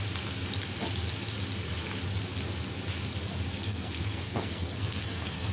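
Sliced shallots, garlic and red chilies frying in oil in a nonstick pan over a medium flame, a steady sizzle with fine crackling pops. They are being stirred with a silicone spatula.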